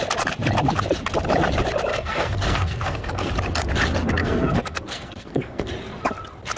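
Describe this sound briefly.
Hand float and steel trowel scraping and slapping across wet concrete in short, irregular strokes, faint.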